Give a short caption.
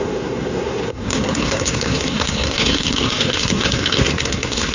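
Hands squeezing, stretching and kneading slime, including a white foam-bead floam: crackling, clicking and popping.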